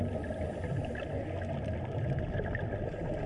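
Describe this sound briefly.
Underwater sound recorded on a scuba dive: a steady rumble of water and bubbles.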